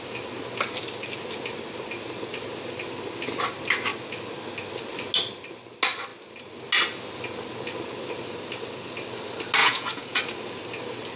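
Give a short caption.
Irregular sharp clinks of a utensil against a cooking pot as baked meatballs are added one at a time to boiling tomato sauce, over the steady hiss of the bubbling sauce.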